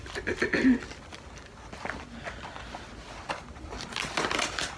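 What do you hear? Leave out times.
Paper and plastic fast-food packaging being handled and opened, crinkling and rustling.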